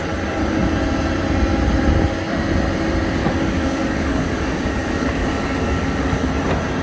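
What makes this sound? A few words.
excavator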